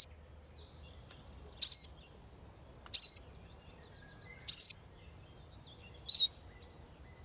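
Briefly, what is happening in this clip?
Caged Eurasian siskin calling.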